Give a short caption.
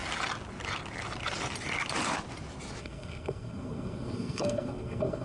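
Leather sheaths and tools being handled and shifted on a canvas groundsheet: rustling and scraping with a few sharp clicks.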